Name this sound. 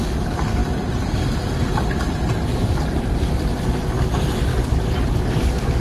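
boat engine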